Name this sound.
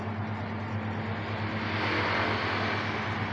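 room tone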